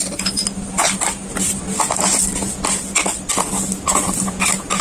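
Metal spoon scooping sugar from a bowl and tipping it into a glass jar: a string of light, irregular clicks and clinks of spoon on dish.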